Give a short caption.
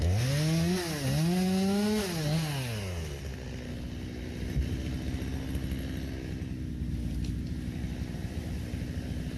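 Stihl MS 250 two-stroke chainsaw idling, revved up and straight back down in short bursts.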